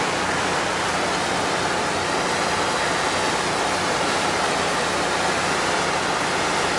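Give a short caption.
Steady rushing of a ferry's propeller wash churning behind the stern, with a low, even engine hum underneath as the ship gets under way.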